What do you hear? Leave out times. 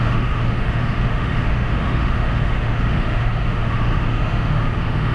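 Wartburg 1.3's VW-built 1.3-litre four-cylinder engine droning steadily at motorway cruising speed, heard inside the cabin together with road and wind noise.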